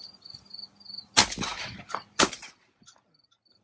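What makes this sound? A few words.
shotgun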